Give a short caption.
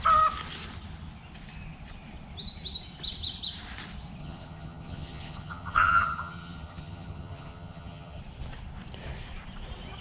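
Outdoor garden ambience: a steady high insect drone, like crickets.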